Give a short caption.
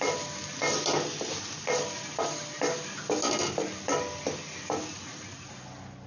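Spatula scraping and stirring a thick paste frying in a pan.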